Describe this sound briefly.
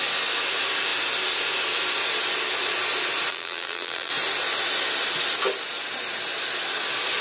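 Bridgeport Torq-Cut TC4G CNC vertical machining centre homing its axes to their reference positions: a loud, steady hiss that shifts in level several times.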